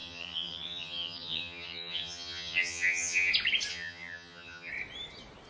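Barn swallows twittering: a run of quick, high chirps and chattering notes that thins out and fades over the last second or so.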